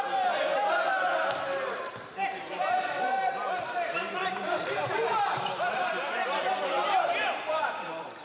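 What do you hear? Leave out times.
Basketball game play in a large gym: the ball bouncing on the hardwood court, with players and benches calling out throughout.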